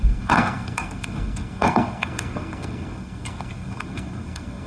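Light clicks and taps of small faucet parts being handled: fingers pressing a spring and rubber washer into the cartridge seat of a chrome faucet body. Two sharper clicks stand out, about half a second and two seconds in, among a few faint ticks.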